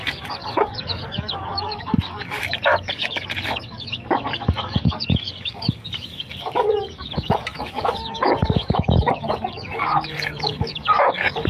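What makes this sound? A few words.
chicken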